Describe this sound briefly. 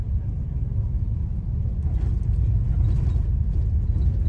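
Tour bus driving, heard from inside the cabin.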